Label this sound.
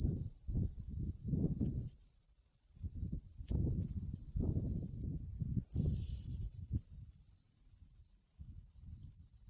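cicada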